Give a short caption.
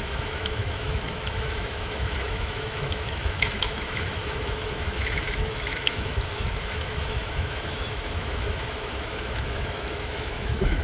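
Wind rumbling on the microphone of a bicycle rolling along a smooth paved trail, with a steady faint hum from the tires on the asphalt and an occasional light click.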